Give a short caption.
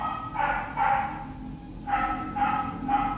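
A dog barking in quick runs of short, high yaps, three to six at a time with short pauses between the runs.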